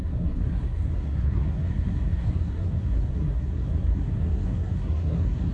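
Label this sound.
airliner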